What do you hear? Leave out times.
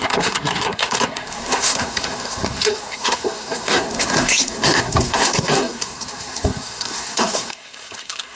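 Clicks, clinks and knocks of a steel tool cart being assembled by hand: bolts, washers and casters being fitted and the metal cart moved about.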